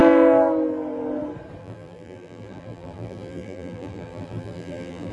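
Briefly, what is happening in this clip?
GO Transit commuter train led by MP54 locomotive 662 passing at speed, with bilevel coaches behind.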